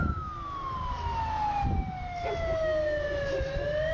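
Fire brigade siren wailing in a slow cycle: its pitch falls steadily for about three and a half seconds, then starts climbing again near the end.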